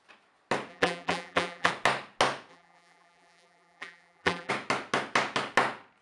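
Two quick runs of sharp wooden knocks, about four a second and six or seven in each run, with a single knock between them.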